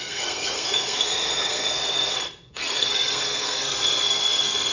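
Electric drill boring a hole through a metal mounting bracket. The motor whines at a pitch that wavers at first and then holds steady. It stops briefly about two and a half seconds in, then runs on.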